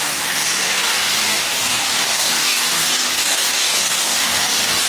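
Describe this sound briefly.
Several racing trucks' turbodiesel engines running hard as they pass on the circuit.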